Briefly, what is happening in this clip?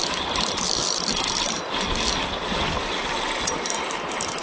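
Spinning reel cranked steadily as a hooked fish is reeled in, its gears whirring and clicking.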